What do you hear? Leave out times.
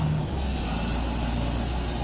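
Heavy diesel engine running steadily, a continuous low drone.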